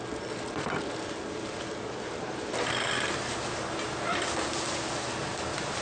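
Work noises in a rice cake shop over a steady machine hum: a sharp knock about half a second in, a short rustling burst about two and a half seconds in, and a few light clatters near the end.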